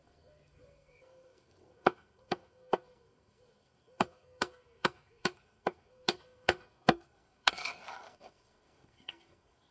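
Heavy steel meat cleaver chopping minced meat on a wooden block. There are three strokes, a short pause, then eight more at about two and a half a second, followed by a brief scrape of the blade across the wood.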